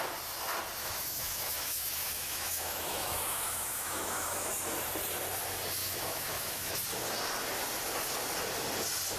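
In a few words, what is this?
pressure washer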